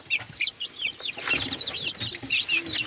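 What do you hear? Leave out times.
Newly hatched chicks peeping.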